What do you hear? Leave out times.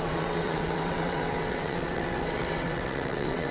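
Steady din of a busy exhibition hall with radio-controlled model trucks running on the layout.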